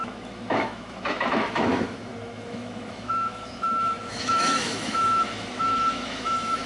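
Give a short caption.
Road-rail excavator engine running steadily, its reversing alarm beeping in repeated stretches of evenly spaced beeps. Sharp metallic clanks and knocks of steel rail being shifted come at intervals.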